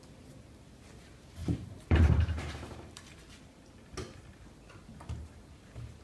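Scattered knocks and scrapes of hand plasterwork: one loud thump about one and a half seconds in, then lighter taps and scraping as a wooden running mould with a zinc profile is worked around wet plaster for a fibrous plaster cornice.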